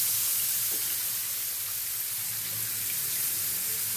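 Tamarind water poured into a hot pan of oil-fried shallots, garlic and spice powders, hissing and sizzling steadily.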